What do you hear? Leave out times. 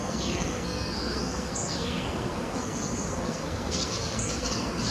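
Small birds chirping on and off over a steady low background rumble.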